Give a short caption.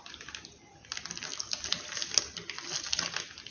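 Liquid curd poured in a thin stream from a plastic packet into a steel bowl of water-soaked rice (pakhala): a soft, crackly trickle.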